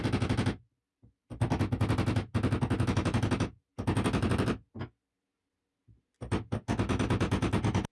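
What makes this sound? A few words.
hammering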